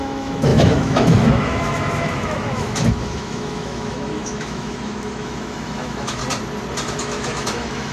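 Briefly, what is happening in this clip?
A tram standing at a stop, heard from on board.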